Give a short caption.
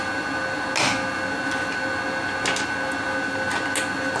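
Hard parts and tools clattering and knocking on a workbench as a power supply's removed cover is set down and a screwdriver picked up: a few sharp knocks.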